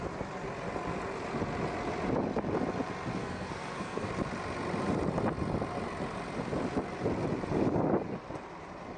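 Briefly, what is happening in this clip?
Large cab farm tractor's diesel engine running as the tractor moves off.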